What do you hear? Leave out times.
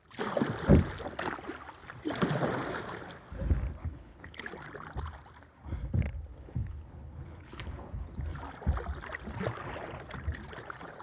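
Kayak paddling: the paddle blades splash in the river.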